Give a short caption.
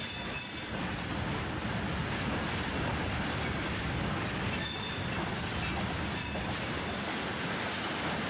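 Loaded freight train of tank cars rolling past at close range, with a high-pitched wheel squeal that comes and goes.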